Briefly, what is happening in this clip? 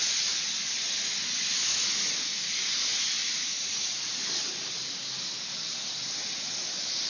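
A pressurized spray hissing steadily, rising and falling in strength, as water or wax is sprayed in a car wash bay.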